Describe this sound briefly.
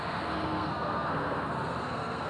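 Excavation machinery on a construction site, running steadily with a low engine drone.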